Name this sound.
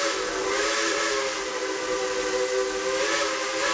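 train whistle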